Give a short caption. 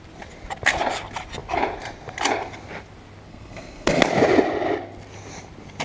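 AR-15-style semi-automatic rifle firing.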